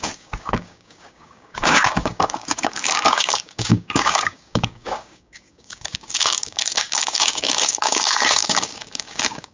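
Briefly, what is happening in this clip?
A box of trading cards and its foil card packs being torn open.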